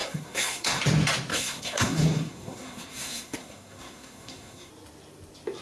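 Footsteps and clothing rustle in a small tiled room: a few soft thumps and knocks over the first few seconds, then quiet room tone.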